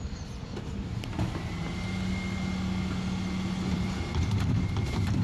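Refuse collection lorry running, with a steady high whine coming in about one and a half seconds in. A few heavy low thumps follow near the end.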